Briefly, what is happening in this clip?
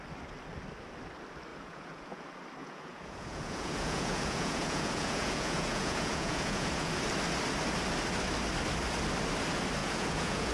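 A shallow river rushing over stones.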